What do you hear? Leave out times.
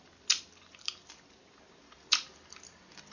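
A person chewing a mouthful of a Beyond Burger plant-based patty on a bun, with a few sharp clicks of the mouth.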